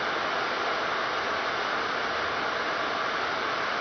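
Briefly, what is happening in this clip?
Steady rush of car-wash water spray and spinning wheel brushes of a MacNeil WheelBoss scrubbing the side of a passing vehicle.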